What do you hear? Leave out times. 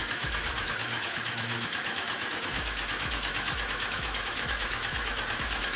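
Small homemade single-cylinder steam engine running fast on steam, making a rapid, even chuffing beat with each stroke of its valve and piston over a steady hiss.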